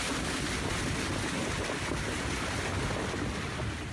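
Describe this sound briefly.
Toyota RAV4 driving through a shallow creek crossing: water splashing and washing around the wheels and body, over a low rumble of the car.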